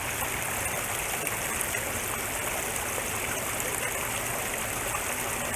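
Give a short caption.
Steady rushing of a flowing river's current along the bank, an even hiss of water with no change in level.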